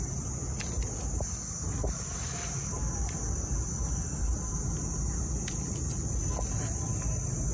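Steady high-pitched chirring of insects, with a few faint, sharp snips of pruning shears cutting off the shoot tips of a mai vàng bush.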